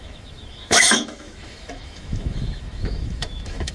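A short, sharp hiss of air about a second in, as a trailer air line's palm coupling is disconnected from the headboard. A few light clicks follow near the end.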